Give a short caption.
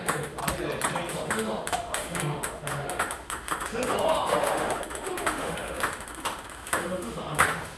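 Table tennis balls clicking in a quick, steady run as they are fed from a box of balls and struck back and forth, bouncing on a Stiga table and off paddles in a multiball drill. People's voices are underneath.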